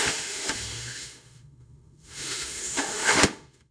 Sound effects > Objects / House appliances
FOLYProp-Samsung Galaxy Smartphone, CU Dollhouse, Plastic, Open, Close Nicholas Judy TDC
A plastic dollhouse opening and closing.